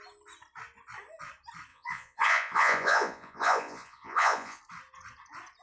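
Dogs barking repeatedly, first fainter and quick, then a run of loud barks about two a second from roughly two seconds in.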